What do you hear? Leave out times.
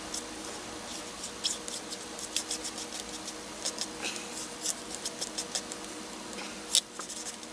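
Handling of paper and a Faber-Castell marker on a journal page: small clicks and taps, short rustles of paper, and the marker scratching on paper.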